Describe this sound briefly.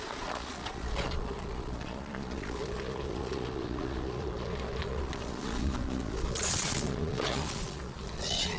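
Hub motor of a DIY one-wheel electric board (SuperFlux motor) straining up a very steep dirt slope at high current, with the knobby tyre crunching over dry grass and gravel.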